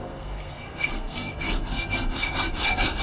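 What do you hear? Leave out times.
Hacksaw cutting through a steel bolt clamped in a bench vise to saw its head off.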